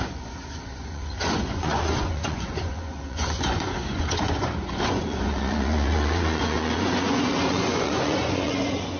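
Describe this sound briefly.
Rear-loader garbage truck.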